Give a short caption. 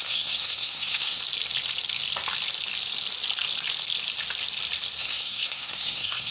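Pieces of fish frying in hot oil in a wide metal pan: a steady sizzle with fine crackling.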